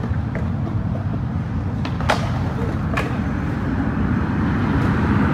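Skateboards rolling on concrete, a steady rumble, with two sharp clacks of a board hitting the ground, about two and a quarter and three seconds in.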